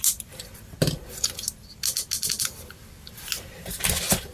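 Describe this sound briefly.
Irregular metallic clicks and light knocks from a Springfield Armory 1911 pistol and its small parts being handled and fitted by hand.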